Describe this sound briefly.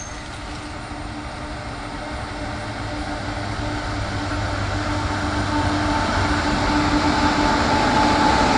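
Indian Railways WAP-7 electric locomotive and its passenger train approaching and passing.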